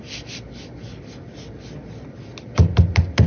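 Wooden rolling pin knocking on a clay slab and the tabletop: a few faint clicks, then a quick run of four or five dull knocks about two and a half seconds in.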